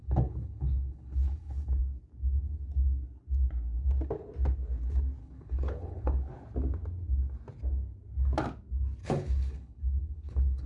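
Cardboard clipper box and its plastic tray being handled, giving scattered light knocks and rustles, the sharpest a little past the middle and again soon after, over a low irregular rumble.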